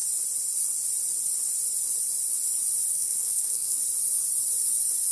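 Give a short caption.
A steady, even high-pitched hiss that holds one level throughout.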